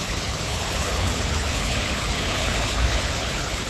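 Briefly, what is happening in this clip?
Wet city street ambience.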